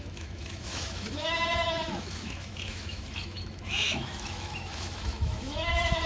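Piglet squealing in distress twice while held upside down by its hind legs, each squeal rising then falling in pitch, with a short noisy burst between them.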